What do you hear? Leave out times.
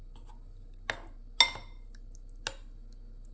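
Spoon clinking and scraping against a ceramic bowl of curry while someone eats: about nine short, sharp clinks, unevenly spaced, each with a brief ring. A low steady hum runs underneath.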